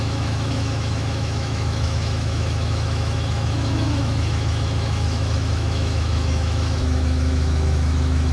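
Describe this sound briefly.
A crane's engine running steadily while it hoists and tips a heavy engine block on its chain.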